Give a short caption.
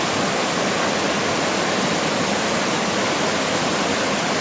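Rushing water of a mountain waterfall.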